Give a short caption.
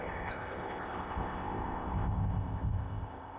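Wind buffeting the microphone in uneven gusts over a steady wash of outdoor traffic noise.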